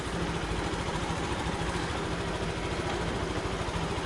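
Suzuki Burgman 125 fuel-injected scooter's single-cylinder four-stroke engine running steadily, a little louder from about half a second in.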